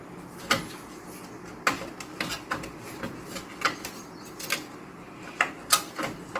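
Scattered light clicks and knocks of hard plastic against a steel computer case, as the green plastic heatsink shroud of a desktop PC is unclipped and lifted out, over a low steady hum.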